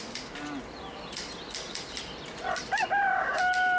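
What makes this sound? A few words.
typewriter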